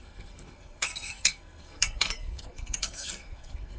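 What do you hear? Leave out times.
Metal spoons and forks clinking and scraping on ceramic plates as people eat, with irregular separate clinks.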